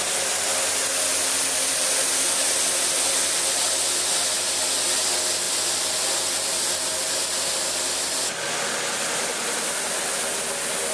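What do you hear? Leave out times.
An Apollo 45 hp tractor's engine runs steadily while the tractor-mounted road sweeper's rotating brush sweeps over concrete, giving a loud, steady hiss over the engine.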